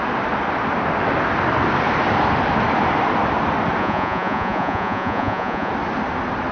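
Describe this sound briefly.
Distant city traffic noise heard across the river: a steady roar that swells and eases several times, with no sharp events.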